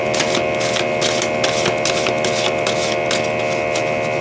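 Deck of tarot cards being shuffled by hand: soft, irregular flicks and slaps of cards against each other, a few a second.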